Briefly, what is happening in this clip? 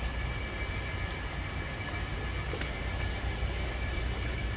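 Steady low rumble and hiss of a large, echoing hall's background noise.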